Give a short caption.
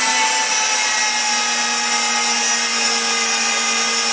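Preenex 1550 W magnetic drill's motor spinning up to a loud, high whine.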